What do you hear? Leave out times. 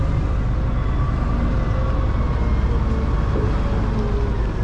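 Heavy diesel engine of a large container forklift running steadily as it drives up and lifts a shipping container, with a thin whine that wavers up and down in pitch over the low drone.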